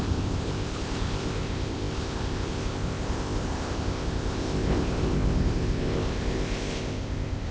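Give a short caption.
Ocean surf washing onto a beach.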